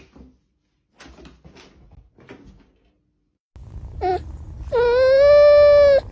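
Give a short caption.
A cat meowing: a short call.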